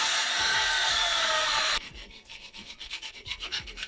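Angle grinder cutting steel: a loud, steady grinding hiss with a whine that sags in pitch, stopping abruptly about two seconds in. Then a hand file scraping across a flat steel bar held in a vise, in quick repeated strokes.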